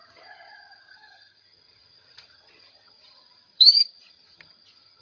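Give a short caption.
Female canary calling.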